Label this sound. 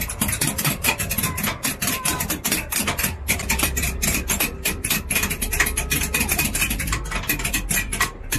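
hammer tapping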